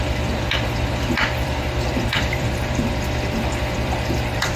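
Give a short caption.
Aquarium water trickling over a steady low pump hum, broken by four sharp clicks.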